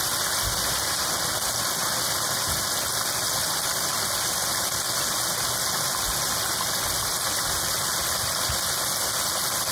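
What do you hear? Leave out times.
Breaded chicken pieces deep-frying in a pan of hot oil: a steady sizzle and crackle.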